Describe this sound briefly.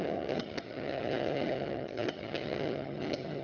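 Heavy paintball fire.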